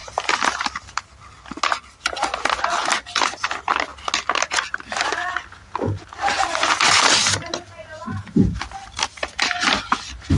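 Kraft paper mailer being handled and opened by hand: crinkling and rustling with sharp crackles, and a longer rush of paper noise about six to seven seconds in as a folded white paper packet is pulled out. A few soft thuds of handling come near the end.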